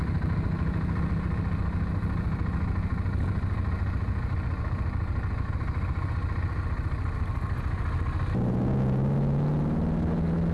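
BMW motorcycle engine running on the road, mixed with heavy wind rush. About eight and a half seconds in, the wind noise drops away suddenly and a steadier engine hum comes forward, its pitch rising slightly.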